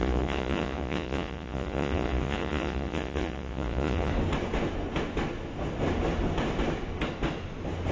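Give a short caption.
E257 series electric train running past close to the platform, its wheels clacking over the rail joints in rapid clusters of clicks. A faint whine sits underneath.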